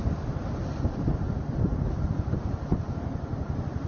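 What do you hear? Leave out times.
Wind buffeting the microphone in irregular gusts over a low rumble of boat engines on open water.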